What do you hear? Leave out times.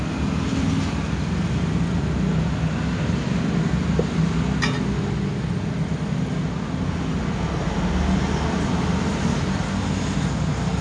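A steady low rumble, like engine or road traffic noise.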